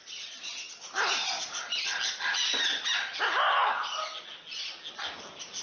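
Several parrots squawking in harsh, repeated screeches, loudest about three and a half seconds in, as they squabble over sugarcane.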